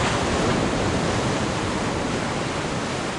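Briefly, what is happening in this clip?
Ocean surf.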